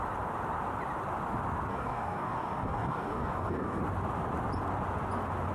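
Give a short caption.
Steady wind noise on the microphone over outdoor ambience.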